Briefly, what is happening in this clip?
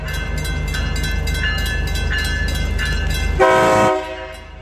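BNSF 3GS21B genset switcher locomotive running as it moves slowly, with its air horn sounding the grade-crossing signal.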